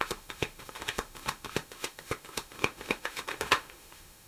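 Tarot deck being shuffled by hand: a quick run of card snaps and taps, several a second, stopping a little before the end.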